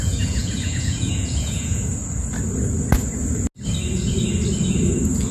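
Outdoor garden ambience: a steady high-pitched insect drone over low background noise. A single sharp click comes about three seconds in, and all sound cuts out for a split second just after.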